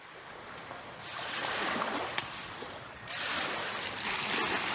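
Water rushing and washing along the hull of a sailboat under sail, fading in at the start and then rising and falling in surges, with one sharp tick about two and a half seconds in.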